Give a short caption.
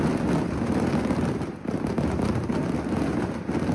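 Kerala temple-festival fireworks (vedikkettu).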